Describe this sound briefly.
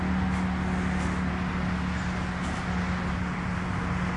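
Steady low engine hum, like a motor vehicle running nearby.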